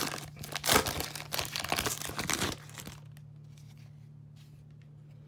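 Foil wrapper of a 2018 Donruss football card pack crinkling and tearing open by hand in quick crackles, stopping a little past halfway.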